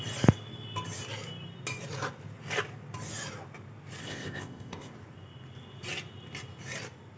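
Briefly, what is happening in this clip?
Flat metal spatula scraping and stirring moong dal flour as it roasts in ghee in a metal kadai: a repeated rasping scrape with each stroke.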